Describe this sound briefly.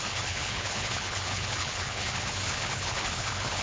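Pork loin slices sizzling steadily in their sauce in a nonstick frying pan, with scattered sharp clicks of a metal utensil against the pan as the meat is turned.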